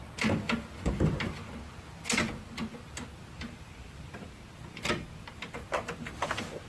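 Scattered light clicks and taps of a new metal brake line being handled and fed along a car's underbody, with the loudest tap a little under half a second in.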